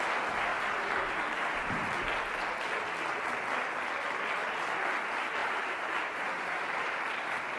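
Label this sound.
applause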